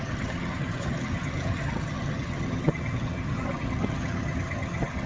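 Small engine of a park miniature train idling steadily, a low hum, with a couple of low thumps about two and a half and four and a half seconds in.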